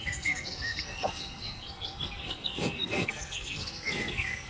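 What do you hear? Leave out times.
Small birds chirping throughout, with scattered short crunching clicks of cattle tearing and chewing grass.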